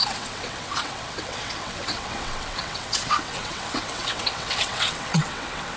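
Close-miked chewing of a burger: faint, wet mouth clicks and crackles, with a sharper knock just before the end.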